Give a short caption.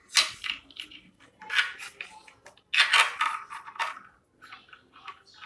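Saree cloth strips rustling and scraping in irregular bursts, with a few sharp clicks, as they are pulled and pushed by hand through a woven rag doormat with a long metal needle.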